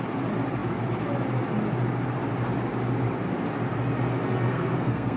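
Steady low hum with an even hiss, constant throughout: room background noise of the kind a running fan or air conditioner makes.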